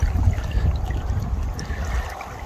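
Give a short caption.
Wind buffeting the microphone in uneven low gusts, over the trickle and lap of river water at the bank, with a few faint ticks.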